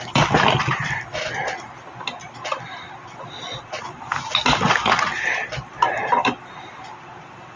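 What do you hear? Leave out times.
Pliers working at a stubborn tapered pin in a brass clock movement.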